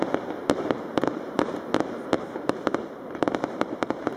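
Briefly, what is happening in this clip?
Fireworks display.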